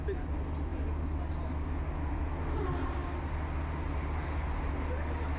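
Steady low rumble and hum of a motor vehicle, unchanging throughout, with faint voices talking underneath.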